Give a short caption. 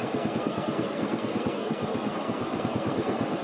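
Rushing water of floodwater pouring over a concrete weir.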